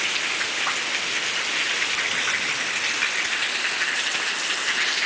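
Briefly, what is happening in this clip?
Heavy rain falling in a steady hiss, thick with the patter of individual drops.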